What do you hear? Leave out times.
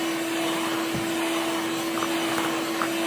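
Electric hand mixer running at a steady speed, its beaters whirring through thick butter-cake batter in a stainless steel bowl, with a constant motor hum.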